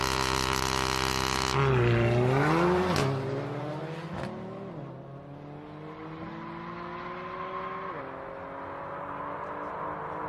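Mercedes-AMG CLA45's turbocharged four-cylinder engine held at high revs on the start line, then launching about one and a half seconds in, the revs dipping and climbing again. It then pulls through several upshifts, each a rising note that drops sharply at the shift, and fades as the car speeds away.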